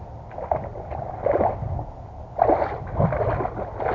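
Hooked bass splashing and thrashing at the water's surface as it is reeled toward the bank, several splashes one after another.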